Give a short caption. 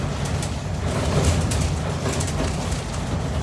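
Interior of a Scania N230UD Optare Olympus double-decker bus on the move: its five-cylinder diesel engine and road noise running as a steady low rumble with rattles.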